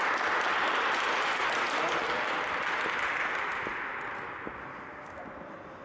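Crowd applauding with many hands clapping, a dense steady patter that dies away over the last two or three seconds.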